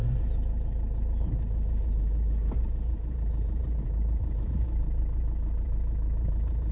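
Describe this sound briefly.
Land Rover 4x4 driving slowly across rough grassland, heard from inside the cabin: a steady low engine and road rumble.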